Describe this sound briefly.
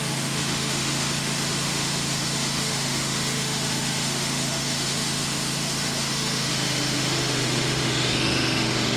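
Wood-Mizer LT15 portable band sawmill running steadily while sawing through a hard maple log.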